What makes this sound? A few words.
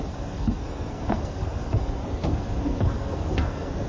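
footsteps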